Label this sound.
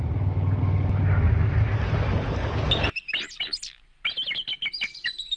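animals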